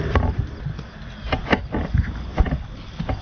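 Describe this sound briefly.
Low, steady rumble of water and wind around a small fishing boat, with about half a dozen sharp clicks and knocks at irregular moments.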